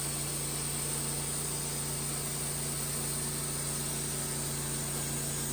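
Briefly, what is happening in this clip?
Wood-Mizer LT15 band sawmill's engine running under load as the band blade saws through a cherry log, with a steady hiss of cutting and sawdust.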